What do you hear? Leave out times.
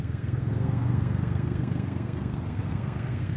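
Street traffic.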